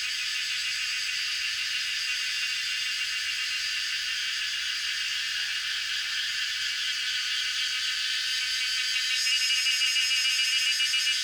Cicada sounds, In the bamboo forest, Dogs barking
Zoom H2n MS+XY